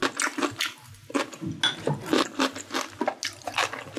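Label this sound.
eating noodles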